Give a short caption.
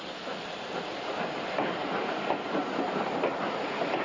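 A train of passenger coaches running past on the adjacent track, wheels clattering over the rail joints.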